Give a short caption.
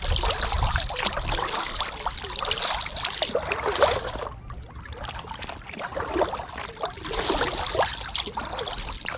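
Kayak paddle strokes: water splashing and dripping off the blades in runs of strokes.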